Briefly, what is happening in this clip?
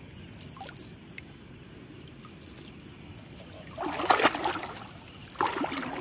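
A few small clicks and drips as a wet cast net is handled.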